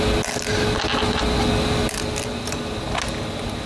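Pliers being handled in a toolbox drawer's plier holders: a scattered series of short, light clicks and taps.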